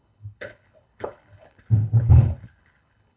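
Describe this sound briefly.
Plastic spatula scraping a wet chopped vegetable mix out of a plastic food processor bowl, with scattered taps and knocks of the bowl and spatula.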